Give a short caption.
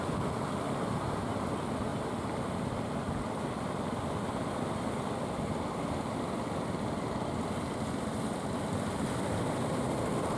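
Steady rushing noise of the sea on the shore, even throughout with a couple of gentle swells.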